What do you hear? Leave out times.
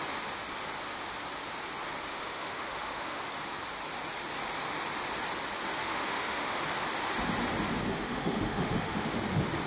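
Heavy rain pouring steadily during a night thunderstorm, recorded on a cellphone.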